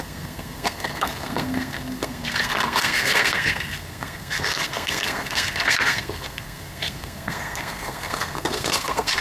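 Pages of a photo book being turned by hand, several times, the paper swishing and rustling with each flip.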